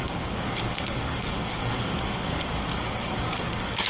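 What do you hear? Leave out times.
Miniature knife slicing a yellow bell pepper on a small wooden cutting board.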